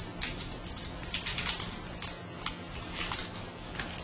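Foil wrapper of a 2013-14 SPx hockey card pack crinkling and crackling as it is torn open and the cards are pulled out, in quick irregular crackles that thin out near the end.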